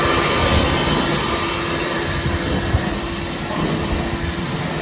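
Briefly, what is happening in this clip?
Battery-powered Ego leaf blower running.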